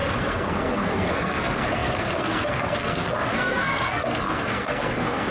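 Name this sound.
water flow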